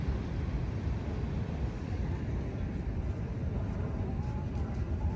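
Steady low rumble of Niagara Falls, with wind buffeting the microphone.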